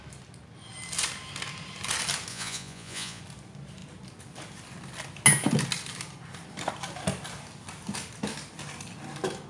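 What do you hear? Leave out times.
Handling noises: a plastic piping bag crinkling and rustling.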